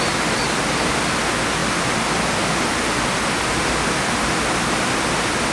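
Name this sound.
running water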